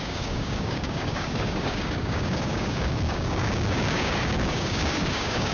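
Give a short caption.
Strong wind blowing across the microphone: a loud, continuous rumble and hiss.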